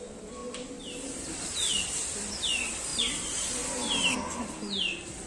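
A bird calling over and over: a short, high note falling in pitch, repeated about seven times at intervals of under a second.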